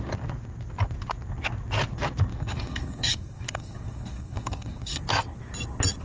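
Scattered small metal clicks and light knocks as an SU H1 carburetor body and its small parts are handled and worked at with a screwdriver during disassembly, with a few louder knocks a little past five and six seconds in.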